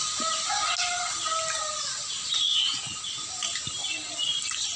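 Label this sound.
rooster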